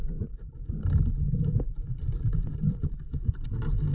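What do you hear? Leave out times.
Muffled underwater noise picked up by a free diver's camera.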